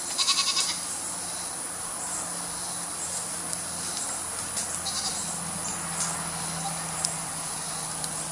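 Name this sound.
goat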